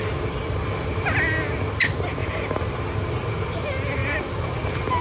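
Short, high squeaky animal calls a few times, some falling in pitch. A sharp click a little under two seconds in is the loudest sound.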